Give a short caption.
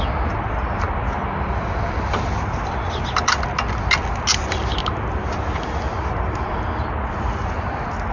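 A few sharp clicks and clinks of parts and hardware being handled in a car's engine bay, spread out over the stretch, over a steady low outdoor rumble.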